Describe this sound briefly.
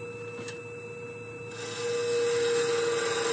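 Wood lathe spinning an ash bowl blank while a bowl gouge cuts the wood, a steady shearing hiss over the lathe's hum.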